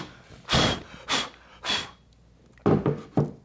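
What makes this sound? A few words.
breathing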